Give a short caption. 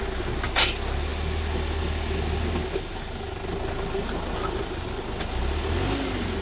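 Small vineyard tractor's engine running steadily as it drives.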